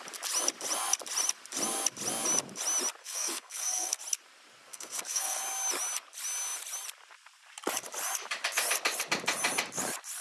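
Power drill boring holes into a wooden block. The motor whine starts and stops in several short bursts as the bit cuts into the wood, with a fast chattering stretch near the end.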